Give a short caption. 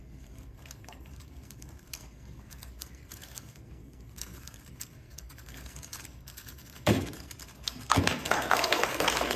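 Plastic 3x3 speedcubes clicking and clattering as they are turned fast.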